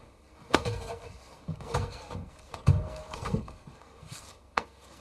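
Boots stepping on a wooden plank floor and a half-round log being lifted and shouldered, with a series of hollow wooden knocks and thuds; the loudest come about a second in and near the middle.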